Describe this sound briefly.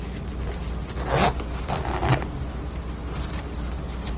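Small metal zipper on a plush toy's fabric pouch being pulled open in two short rasps.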